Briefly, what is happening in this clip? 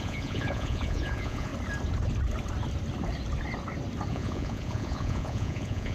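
Pond-side ambience: wind rumbling on the microphone and small waves lapping at the bank.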